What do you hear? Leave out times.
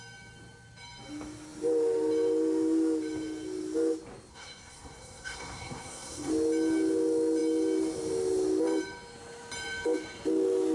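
Steam whistle of 2-8-2 Mikado steam locomotive no. 40 sounding the grade-crossing signal: two long blasts, a short and a long, each a chord of several notes. Steam hisses as the locomotive passes. A bell rings at an even pace.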